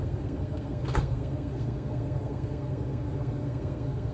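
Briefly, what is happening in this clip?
A laundry machine running with a steady low hum, with a few sharp clicks and knocks from a garbage can and bag being handled.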